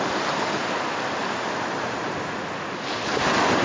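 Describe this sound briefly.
Ocean surf washing onto a sandy beach, a steady rush that swells and fades in three long surges.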